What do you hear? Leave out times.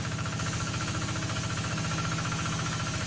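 Band sawmill running steadily, its drive making a low, even drone.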